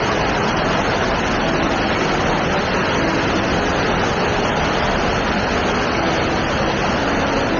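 A waterfall carrying a heavy flow of water, making a steady, even rush of falling water.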